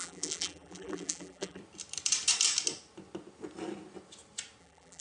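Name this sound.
metal hardware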